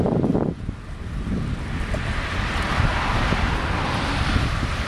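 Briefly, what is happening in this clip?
Wind buffeting the microphone of a camera moving along on a bicycle, in loud uneven gusts, with road traffic running alongside.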